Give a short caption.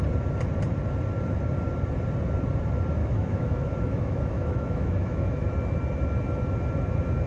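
Cabin noise inside a Boeing 777-200ER airliner on descent: a steady, deep rush of airflow and engine hum.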